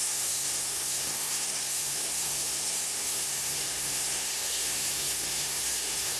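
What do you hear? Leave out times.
Stationary edge belt sander running: a steady hiss from the moving abrasive belt over a low motor hum, as small walnut pieces are sanded smooth on it.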